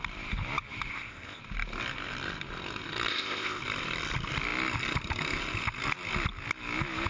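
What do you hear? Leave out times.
Motocross dirt bike engine heard from a camera mounted on the bike, revving up and down as it rides the track, with frequent knocks.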